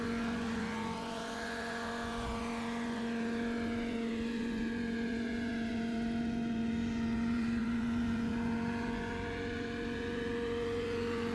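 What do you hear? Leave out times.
Vario EC135 radio-controlled scale model helicopter running.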